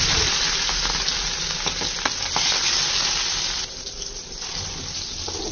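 Hilsa fish steaks sizzling as they fry in hot oil in a steel wok, with a few small crackles. The sizzle fades gradually and drops quieter just under four seconds in.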